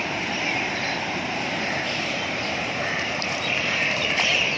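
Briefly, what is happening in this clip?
Steady rush of floodwater pouring across a submerged road.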